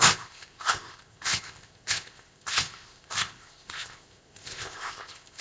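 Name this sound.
slime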